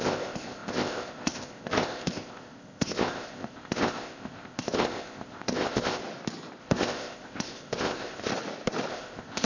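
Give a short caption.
Lesli 'Blue Lion King' firework battery (cake) firing shot after shot.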